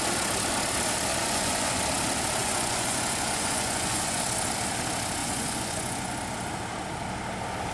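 DJI T40 agricultural spraying drone's rotors running, a loud steady drone that eases off slightly in the last few seconds.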